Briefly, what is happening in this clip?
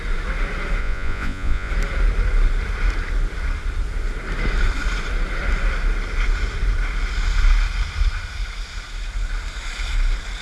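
Wind rumbling on the microphone of a camera carried by a skier moving downhill, with the hiss of skis on packed snow.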